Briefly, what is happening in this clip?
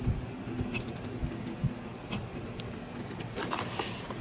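Scattered small clicks and taps of a hand-held blade and fingers working a rubber mold in its metal ring, over a steady low hum.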